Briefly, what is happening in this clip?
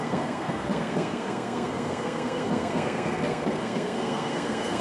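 Tokaido Shinkansen 700 series train running past, a continuous rumble of wheels on rail with short, regular clacks and faint squealing tones.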